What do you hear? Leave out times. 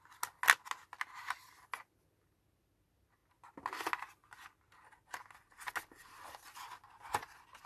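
Hands handling a cardboard earphone box and its black plastic insert tray, pulling the tray out and working the earbuds loose.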